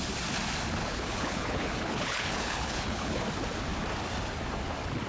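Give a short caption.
Choppy waves splashing against a seawall and a swamped boat.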